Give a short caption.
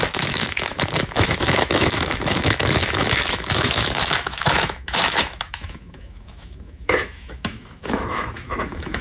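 Clear plastic candy bags crinkling and rustling as they are handled, in crackly bursts.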